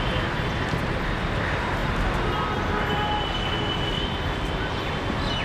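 Steady, loud rushing outdoor background noise, with a few faint high, thin tones over it.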